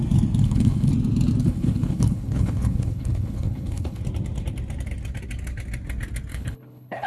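V8 engine of a chrome-bumper C3 Chevrolet Corvette running through side-exit exhaust pipes as the car drives past and pulls away, fading steadily. It cuts off suddenly near the end.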